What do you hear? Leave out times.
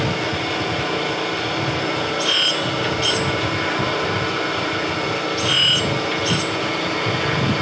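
Surface grinder running with a steady hum. A short, ringing grinding hiss comes each time the table carries the high-speed steel tool blank under the abrasive wheel.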